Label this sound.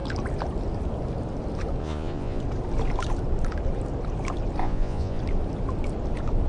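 water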